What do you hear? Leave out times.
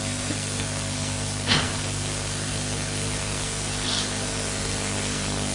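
Steady electrical hum and hiss of room tone.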